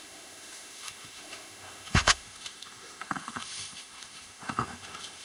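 Kayak paddle strokes in calm water: soft splashes and drips every second or so, the loudest a little over one and a half seconds in.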